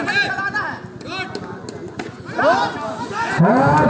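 Crowd and players' voices shouting and chattering over one another, with a man's louder voice breaking in near the end.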